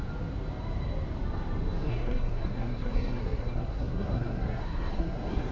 "Friday afternoon May 1st with laughing students in the time of COVID19" Soundscape
Chapter LXIII of Ascolto il tuo cuore, città. I listen to your heart, city
Friday May 1stth 2020. Fixed position on an internal terrace at San Salvario district Turin, fifty two days after emergency disposition due to the epidemic of COVID19.
Start at 3:43 p.m. end at 4:09 p.m. duration of recording 25’46”